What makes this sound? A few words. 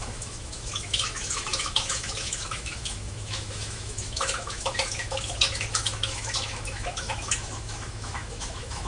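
water tap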